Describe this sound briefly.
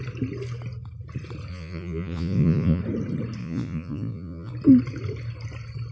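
Underwater pool sound picked up by a camera's microphone sealed in a waterproof case.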